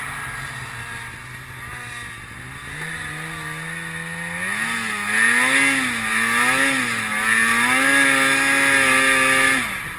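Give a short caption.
Polaris snowmobile engine heard from on board as the sled is ridden.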